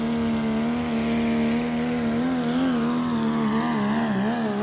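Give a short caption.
Diesel 4wd pickup engines at full throttle in a truck pull.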